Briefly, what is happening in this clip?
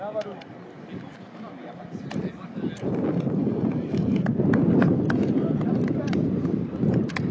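Several men's voices talking and calling out at once, in no clear words, with scattered short sharp claps or slaps.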